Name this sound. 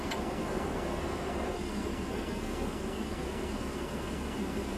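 car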